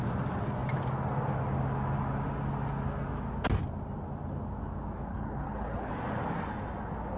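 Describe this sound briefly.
A motor vehicle running.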